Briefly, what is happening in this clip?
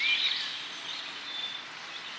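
Birds singing.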